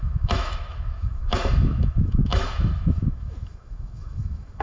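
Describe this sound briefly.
Hammer blows on the top of a wooden post, forcing a too-tight fit: a few light taps.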